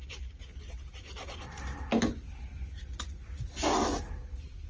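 Paper-crafting handling sounds: a liquid glue applicator tip scratching over cardstock, a sharp knock about two seconds in, then a short rub as cardstock panels are pressed down onto the card near four seconds in.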